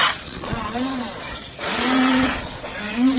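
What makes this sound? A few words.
RC excavator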